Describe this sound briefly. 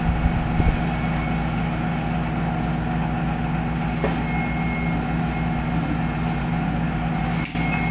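A steady low mechanical hum, with a faint high whine, and a few soft clicks and rustles of plastic packaging being handled.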